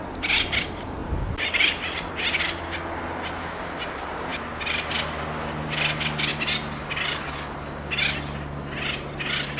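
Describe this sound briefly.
Acorn woodpeckers calling.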